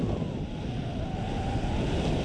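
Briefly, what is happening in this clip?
Wind buffeting the camera microphone during a parachute descent under an open canopy: a loud, steady rush of air noise.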